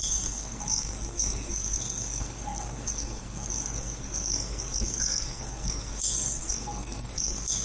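Nearly quiet room tone with faint, irregular high chirps of insects in the background over a low steady hum, and two faint clicks in the second half.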